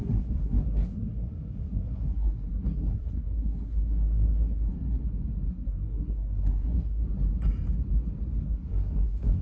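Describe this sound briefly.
Steady low road rumble of a car driving on a concrete highway, heard from inside the cabin: tyre and engine noise.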